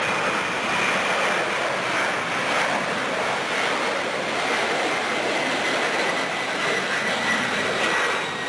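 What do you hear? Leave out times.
Boeing 767-300's twin turbofan engines at takeoff power as it climbs away just after lift-off: a steady, loud jet roar with a faint whine that slowly falls in pitch.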